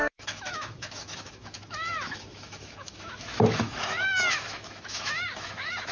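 A kitten mewing: several short, high mews, each rising and then falling in pitch, with one sharp knock about halfway through.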